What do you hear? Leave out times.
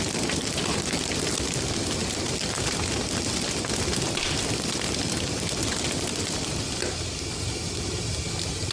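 Crackling wood fire.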